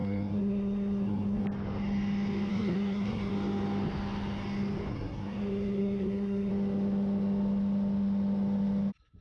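Small boat's outboard motor running steadily under way, a loud, constant drone that holds one pitch. It cuts off suddenly about eight and a half seconds in, leaving only faint knocks and rustles.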